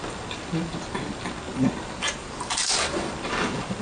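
Potato chips being bitten and chewed with the mouth close to the microphone: short crunches, the loudest cluster about three seconds in, with softer chewing and mouth sounds between.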